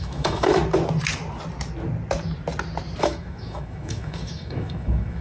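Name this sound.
circuit breaker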